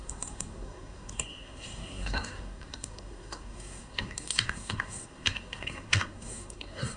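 Computer keyboard being typed on, a string of short, irregular key clicks that come more thickly in the second half.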